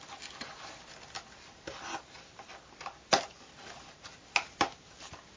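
Thin cardboard game box being handled and pulled open: faint rubbing and scraping of paperboard flaps against each other, with a few sharp taps, one about halfway through and two close together near the end.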